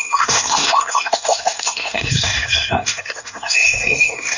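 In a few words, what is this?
rooster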